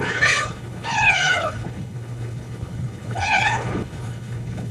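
A Siamese kitten meowing three times in high, thin mews, the second one longer and sliding down in pitch. A steady low hum runs underneath.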